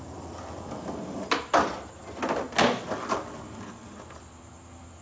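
Skateboard on a concrete sidewalk: several sharp clacks of the board striking the ground, one after another, between about a second and a half and three and a half seconds in, then quieter wheel rolling.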